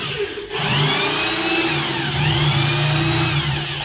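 Electric drill running, boring an entry hole through marine plywood for a jigsaw blade. The motor starts about a second in and then runs with a steady hum.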